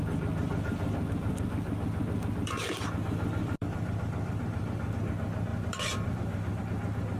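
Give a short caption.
A steady engine-like hum runs throughout.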